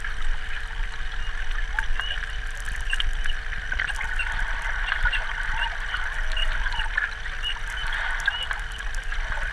Palūšė, Lithuania, study of inaudible
two hydrophones underwater and electromagnetic antenna Priezor in the air